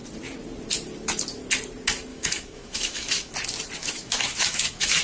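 Round stone pestle grinding chillies and whole shallots on a flat stone grinding slab: irregular clicks and crunches as stone knocks on stone and the shallots are crushed, coming more thickly in the last second and a half.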